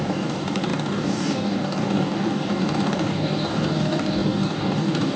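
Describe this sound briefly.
Steady cabin noise of a Boeing 777 on approach, from its turbofan engine and the airflow past the fuselage.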